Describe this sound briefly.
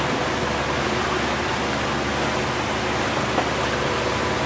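Outboard motor running steadily with the boat under way, under a constant rush of water and wind over the hull.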